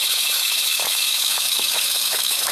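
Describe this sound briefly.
Whole coffee beans poured from a bag into the hopper of a Macap M42D espresso grinder.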